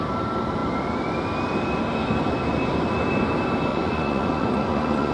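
Airbus A320's jet engines spooling up for takeoff, a steady roar with a whine that rises in pitch about half a second in and then holds steady.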